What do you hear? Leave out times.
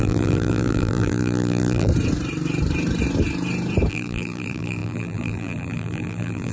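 Metal lathe running, a steady machine hum with several pitched tones.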